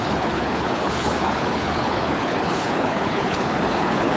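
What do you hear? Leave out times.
Steady outdoor city background noise: an even, unbroken roar like traffic.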